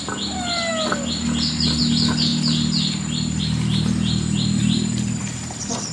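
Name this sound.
bird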